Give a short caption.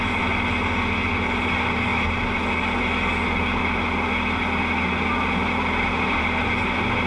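Steady in-cab drone of a vehicle driving at motorway speed: engine hum together with tyre and road noise on a wet, slushy surface.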